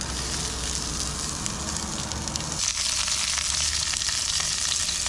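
Oil sizzling in a nonstick frying pan, with cattail pieces and then a whole scored trout frying, over a steady low rumble. The sizzle turns hissier about two and a half seconds in.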